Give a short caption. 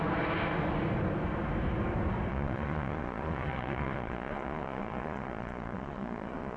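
Airbus A321neo with Pratt & Whitney geared turbofan engines climbing out on departure and passing overhead.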